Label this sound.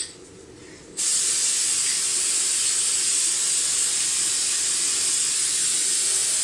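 spray paint can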